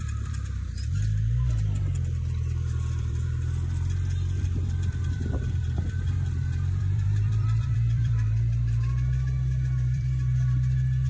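Komatsu bulldozer's diesel engine running steadily, its pitch dipping and rising briefly about half a second in, with a few knocks around the middle.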